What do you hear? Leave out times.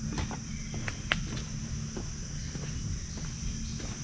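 Footsteps crunching irregularly on a dirt and stone jungle trail, over a steady high-pitched buzz of insects.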